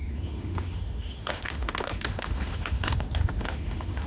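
Plastic snack bag crinkling as it is handled, a run of sharp crackles starting about one and a half seconds in. A bird chirps faintly before that, over a low steady rumble.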